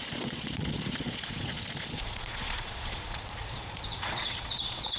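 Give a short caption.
Food frying in a pan over a wood fire: a steady sizzle with scattered pops and crackles.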